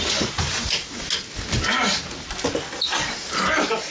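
Short non-word human vocal sounds, whimpers and gasps, mixed with scattered knocks and scuffles from people moving and struggling in a small room.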